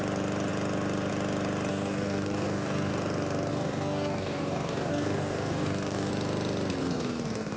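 McCulloch mower's RV150 single-cylinder engine running steadily at high revs with no hunting, its governor linkage and spring refitted. About six and a half seconds in, the revs drop and settle at a lower steady speed.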